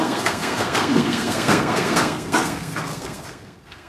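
Stage sword fight against a round shield: an irregular run of knocks, clatters and scuffling, tailing off near the end.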